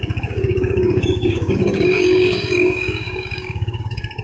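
A vehicle's engine running with a rapid, even low pulsing as it drives along, heard from on board. A higher steady whine rises over the middle couple of seconds.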